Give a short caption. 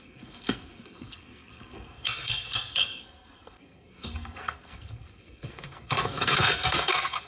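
Dishes and utensils clinking and knocking.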